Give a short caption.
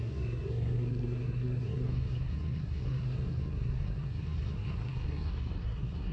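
Motorcycle engine running steadily while riding, its pitch dipping and rising a few times as the throttle changes.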